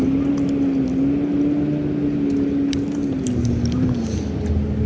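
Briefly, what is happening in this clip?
Boat motor running steadily.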